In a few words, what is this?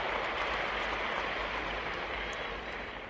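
crowd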